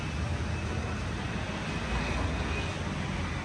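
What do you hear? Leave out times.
Street traffic ambience: a steady rumble of passing vehicles, with no single event standing out.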